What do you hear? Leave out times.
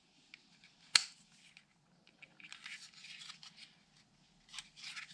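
Hands working over a car's plastic window-switch panel: scratching and rubbing, broken by many scattered sharp clicks of plastic parts. A faint steady low hum runs underneath.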